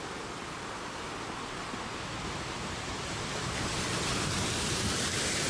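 Ocean surf: a steady low rumble of waves that swells, over the last couple of seconds, into the rushing hiss of a wave breaking and washing in.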